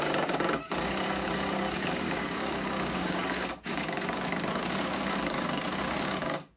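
Cordless drill driving a 3-5/8-inch FastenMaster LedgerLok structural screw through a deck ledger board into the house framing, with no pilot hole. The motor whines up to speed and runs under load with two brief let-offs of the trigger, about 0.6 and 3.6 seconds in, then stops about 6 seconds in once the screw is fully seated.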